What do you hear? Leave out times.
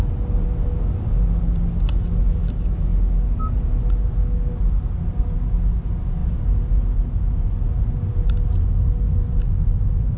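Motor vehicle running with a steady low rumble, with a faint steady hum and a few light clicks over it.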